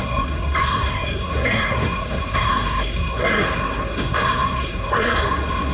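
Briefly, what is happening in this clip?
Sound system of an MTH Premier O-gauge Santa Fe 4-8-4 steam locomotive model, upgraded to Proto-Sound 3.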